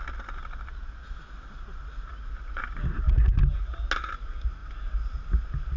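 Wind rumbling on an outdoor camera microphone, with a cluster of heavy thumps about three seconds in and a single sharp click just after.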